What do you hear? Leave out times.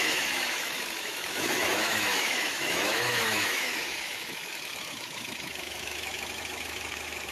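Toyota 22R carbureted inline-four engine running with its freshly replaced fan clutch and cooling fan turning, a steady whirring idle.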